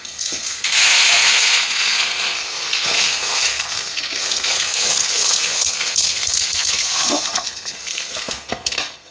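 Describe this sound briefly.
Coffee beans being stirred and scraped with a metal utensil in an aluminium pot as they roast, a rattling, scraping noise with many sharp clicks.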